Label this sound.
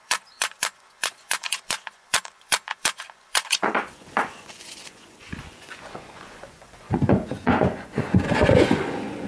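brad nailer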